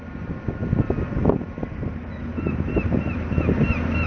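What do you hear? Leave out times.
Excavator's diesel engine running hard under load while lifting steel tram rails.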